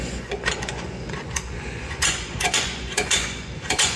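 Irregular sharp metallic clicks and taps, a few at first and more from about halfway, as metal fittings of the injector lines are worked by hand inside the John Deere 720's fuel injection pump housing.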